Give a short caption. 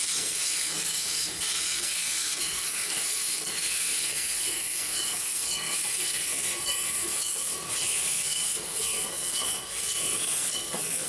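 1909 Porter steam locomotive hissing steadily as it moves off, steam jetting from around its cylinders while it pulls its passenger cars past.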